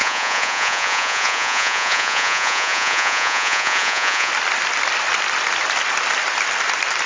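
A large audience applauding, a steady wash of clapping that holds at an even level throughout.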